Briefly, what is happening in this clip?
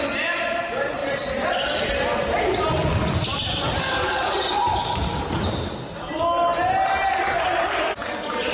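Basketball game in a gymnasium: the ball bouncing on the hardwood court, with frequent short knocks and indistinct voices calling out, all echoing in the large hall.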